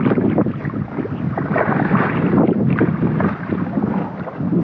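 Choppy sea water slapping and splashing irregularly against a kayak hull, with wind buffeting the microphone.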